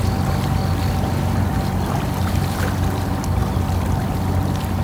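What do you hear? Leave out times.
A sailboat's inboard engine running steadily while the boat motors along, with a thin steady whine above it. Water rushes past the hull.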